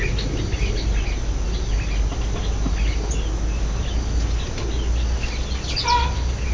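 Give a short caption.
Mixed small birds chirping and calling around a ground feeding spot.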